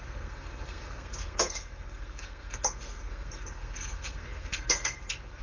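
Eating sounds: close-up chewing of dressed spinach salad, with scattered wet mouth clicks and the light clink of metal chopsticks picking in a stainless steel bowl.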